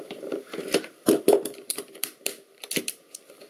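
Knife blade scraping and prying along the glued seam of a Philips V8-4 ultrasound probe's plastic case, with irregular clicks and creaks as the glue gives and the plastic flexes.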